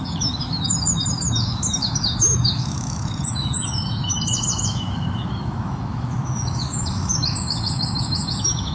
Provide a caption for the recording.
Birdsong in a park. Peaceful